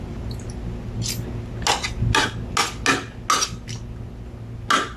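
Sounds of eating at a table: about seven short, sharp clicks and taps, bunched from about two seconds in and again near the end, as crisp fried chicken is chewed and a metal spoon works rice on a plate.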